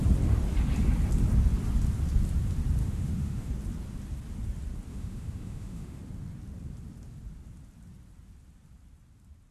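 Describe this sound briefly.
Steady rain with several rolls of thunder.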